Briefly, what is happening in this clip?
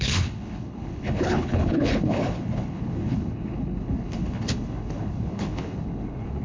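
A small corrugated cardboard box being closed, taped shut and labelled by hand: irregular rustles, scrapes and knocks of cardboard and packing tape.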